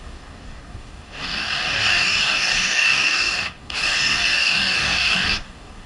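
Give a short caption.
Hitachi DS12DVF3 cordless drill with a twist bit boring through the plastic glove-box panel of a Sea-Doo.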